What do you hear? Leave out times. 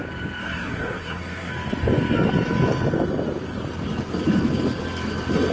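A vehicle's engine running steadily as it drives up a hill road, with a steady whine over a low hum.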